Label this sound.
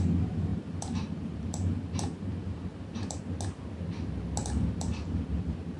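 computer mouse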